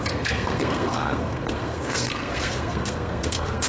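Tennis rally on a hard court: sharp pops of the ball struck by rackets and bouncing on the court, several times, a fraction of a second to about a second apart, over a murmur of crowd chatter.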